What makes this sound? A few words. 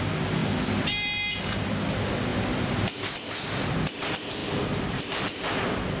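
gunshots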